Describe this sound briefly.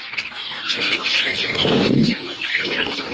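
A flock of budgerigars chattering and chirping without pause in quick, high warbling calls.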